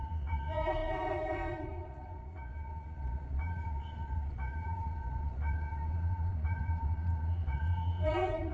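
Level-crossing alarm beeping about once a second while an approaching MTF3300 diesel locomotive sounds its multi-tone horn: one blast of about a second a little over half a second in, and a short blast near the end. A steady low rumble runs underneath.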